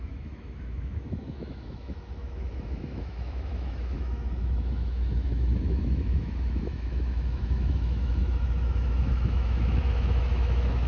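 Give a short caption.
Generator powering the parked FRA X-ray rail inspection car DOTX 216, running steadily with a low drone.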